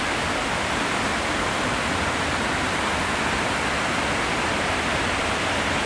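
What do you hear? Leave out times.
Ocean surf heard as a steady, even rushing wash, with no single wave crash standing out.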